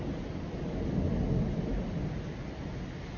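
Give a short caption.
Steady rushing outdoor noise.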